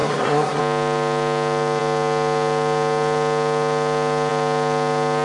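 A steady electrical hum at one unchanging pitch, with a row of buzzy overtones above it.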